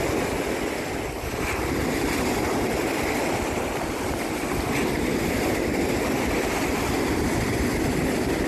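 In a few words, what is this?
sea waves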